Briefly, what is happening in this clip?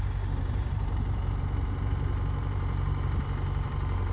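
Mahindra 2538 compact tractor's three-cylinder diesel engine running steadily as the tractor is driven.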